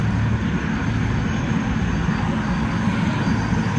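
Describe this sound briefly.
A formation of military helicopters flying past low, their rotors and turbine engines making a steady drone.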